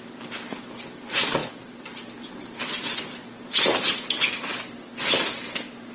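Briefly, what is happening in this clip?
A big dog and a kitten playing on a wooden floor.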